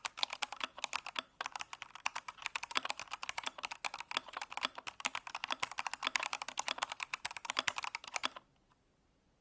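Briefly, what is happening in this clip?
Fast, continuous typing on a Redragon K641 PRO 65% aluminum-case mechanical keyboard.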